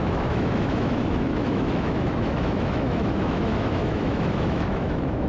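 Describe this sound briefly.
An engine running with a steady rushing noise.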